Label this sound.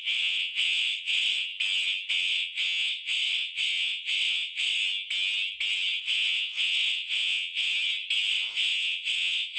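fire alarm horn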